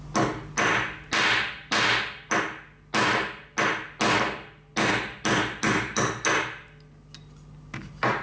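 Hammer blows on a punch, knocking the splined crankshaft out of a Taipan Tyro 1.9cc model diesel engine's crankcase. About fourteen sharp strikes, roughly two a second, each ringing briefly, then a pause and three quicker strikes near the end.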